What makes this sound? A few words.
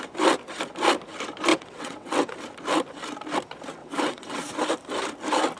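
bucksaw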